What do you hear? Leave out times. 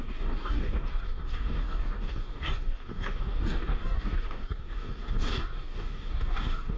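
Sea water sloshing and splashing around a stand-up paddleboard, with wind rumbling on the microphone.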